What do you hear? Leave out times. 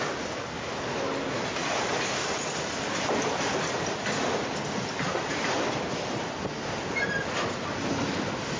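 Freight train of autorack cars rolling past: a steady rumble of steel wheels on rail with clickety-clack over the rail joints and a few brief, high wheel squeaks.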